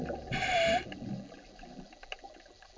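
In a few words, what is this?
diver breathing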